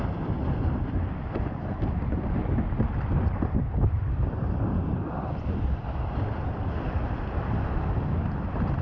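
Water rushing and splashing around a stand-up paddleboard as it rides a small wave, with heavy wind buffeting on the microphone.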